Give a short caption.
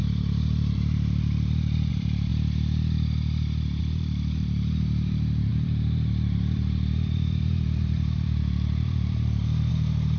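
Yamaha MT-09's 847 cc CP3 inline three-cylinder engine idling steadily through a full Akrapovic exhaust system.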